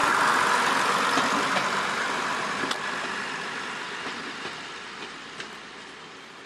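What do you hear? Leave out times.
Two-car British Rail Class 108 diesel multiple unit approaching and passing.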